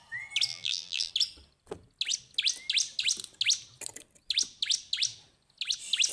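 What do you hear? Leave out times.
Bar-winged prinia (ciblek) singing.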